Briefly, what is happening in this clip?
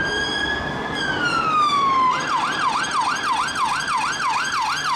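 Police van siren sounding a long wail that rises, holds and falls.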